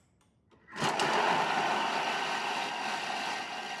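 Thermomix blender blades chopping quartered onion and dill pickles at speed 6: a loud, steady whirring churn that starts about a second in and runs for about three seconds, after a few light clicks.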